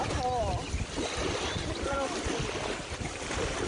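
Gusty wind buffeting the microphone as an uneven low rumble, with a child's brief vocal sounds about half a second in and again about two seconds in.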